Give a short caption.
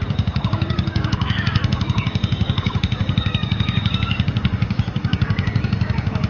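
A steady low background hum, pulsing rapidly and evenly, with faint distant voices over it.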